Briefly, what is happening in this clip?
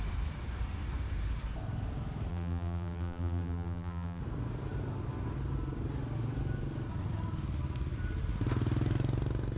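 Street traffic with motorbikes and cars passing.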